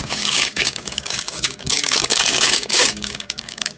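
Foil wrapper of a hockey card pack crinkling and tearing as it is pulled out and ripped open by hand, in irregular crackles that peak a few times.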